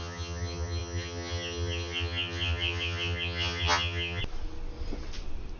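A songbird singing a long series of rapid, evenly repeated down-slurred notes, about five a second, which stops shortly before the end. A steady low rumble runs underneath, and there is one sharp click about three and a half seconds in.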